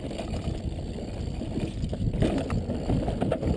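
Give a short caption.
Mountain bike riding over a dirt trail: tyres rolling and crunching on dirt and roots, with many quick rattles and knocks from the bike over bumps and wind rumbling on the microphone.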